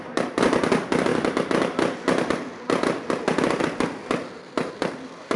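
Aerial fireworks going off in a rapid, dense barrage of sharp bangs and crackles, several a second.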